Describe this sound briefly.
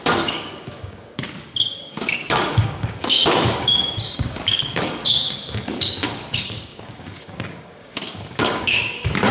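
Squash rally.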